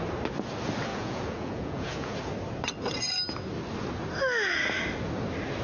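A ring-handled metal stiletto clinks and rings on a hard floor about two and a half seconds in, over a steady rush of wind. A short falling tone follows a moment later.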